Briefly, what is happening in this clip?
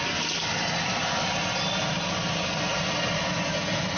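Hot oil sizzling steadily in a large kadai as dal vadas deep-fry, a dense hiss with no pauses.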